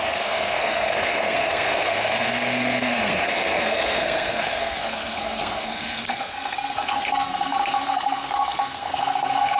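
Cryogenic liquid boiling off and hissing, then poured from a frosted plastic bottle into a stainless steel vacuum flask: a steady hiss first, then crackling and splashing from about halfway on as it fills.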